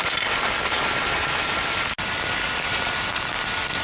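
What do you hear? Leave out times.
Wet firewood burning in a Solo Stove, giving a faint hiss with scattered small pops as the water steams out of the wood.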